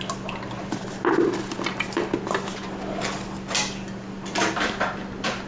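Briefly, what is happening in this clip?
Dessert preparation in a kitchen: scattered knocks and clinks of utensils and containers, with liquid being poured.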